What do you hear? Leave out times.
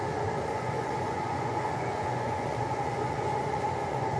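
Metro train car running, heard from inside the carriage: a steady rumble with a faint whine on top.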